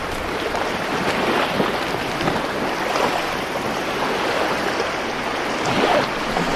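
Moving water rushing and splashing steadily, with many small splashes throughout.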